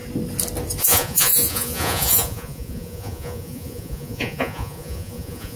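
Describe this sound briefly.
Metal cutlery set down on a table: a few light clicks and clinks as a fork is laid down.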